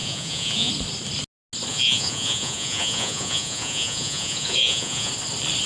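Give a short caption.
Crickets chirping.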